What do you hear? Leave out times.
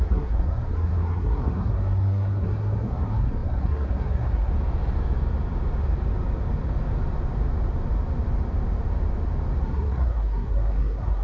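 Steady low rumble of a car driving through city traffic, engine and tyre noise.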